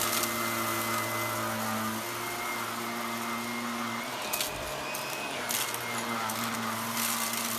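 Shark Lift-Away upright vacuum cleaner running steadily over a rug, its motor humming under the rattle and clicking of dry rice grains and macaroni being sucked up through the head.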